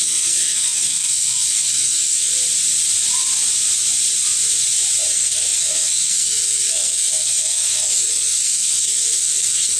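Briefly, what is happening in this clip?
A steady high-pitched hiss.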